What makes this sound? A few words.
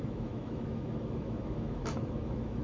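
room hum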